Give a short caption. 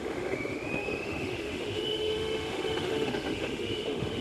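Fishing boat's engine running steadily under wind and sea noise.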